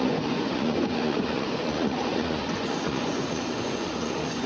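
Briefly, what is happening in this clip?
Museum railway train running along the track, heard from on board: a steady rumble of wheels on rail with occasional sharp clicks as the wheels pass rail joints.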